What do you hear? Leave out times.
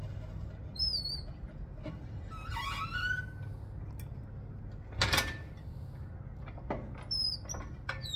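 Hydraulic floor jack being pumped to lift a planter row unit.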